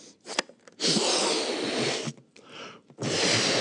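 A man blowing hard into a rubber balloon twice, each blow a long rush of breath lasting about a second, with a short intake of breath before each, close to his headset microphone.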